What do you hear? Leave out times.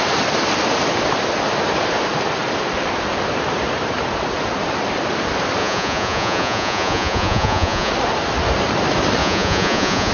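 Sea surf washing and breaking against a rocky shore, a steady rush of noise.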